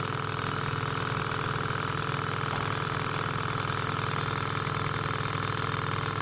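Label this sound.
Stirling engine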